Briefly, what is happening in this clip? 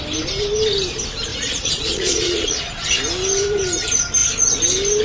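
Ornamental pigeons cooing repeatedly.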